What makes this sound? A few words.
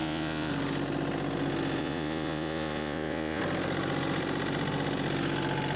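tractor engine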